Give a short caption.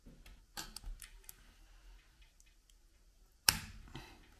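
Small plastic clicks and ticks as the new release button is worked onto the Range Rover Sport L494 gear knob's plastic switch housing.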